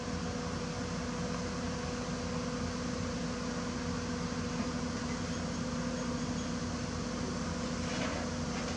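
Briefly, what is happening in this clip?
Hyundai Robex 220 crawler excavator's diesel engine running steadily under hydraulic load as the boom and bucket are moved.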